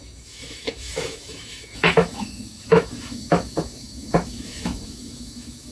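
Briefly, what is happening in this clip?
Dough being worked on a wooden board: a thin wooden rolling pin knocking, tapping and rolling, with rubbing in between.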